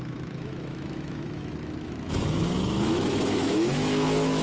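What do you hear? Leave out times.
An engine idling steadily.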